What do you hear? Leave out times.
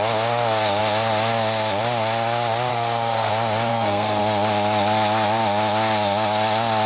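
Small petrol engine of a CY50 mini tiller running steadily under load as its four rotary blades till soil and weeds, its pitch wavering slightly as the load shifts.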